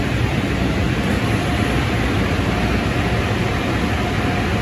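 Automatic car wash tunnel equipment running: a steady, even noise with no breaks. A faint steady whine comes in about one and a half seconds in.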